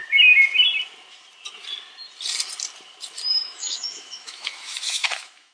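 Birds singing, with a stepped run of whistled notes near the start and higher whistles around the middle, over the sharp crackles and clicks of a small wood campfire being tended.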